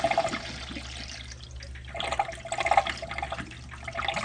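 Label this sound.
flowing water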